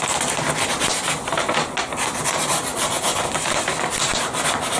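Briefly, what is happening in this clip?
Pencil drawing on tracing paper laid over fabric: scratchy rubbing strokes broken by short sharp ticks of the pencil tip.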